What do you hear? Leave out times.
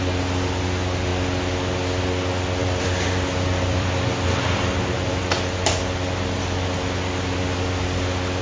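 Steady machine hum with several fixed low tones, like a fan or air-conditioning unit running, with a few faint sharp clicks scattered through it.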